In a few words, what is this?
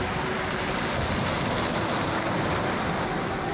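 ocean waves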